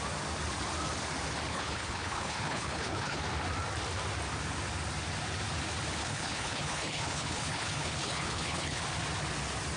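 Steady rushing water over a low, constant rumble.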